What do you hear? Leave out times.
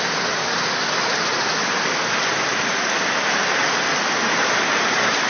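Heavy rain pouring down steadily, a dense even hiss.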